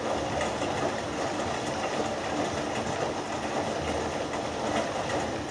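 Hoover Dynamic Next DXA610IW3 front-loading washing machine tumbling its wet load during the main wash of a cotton 60 cycle: the drum turning with clothes and water swishing, and a steady low motor rumble underneath.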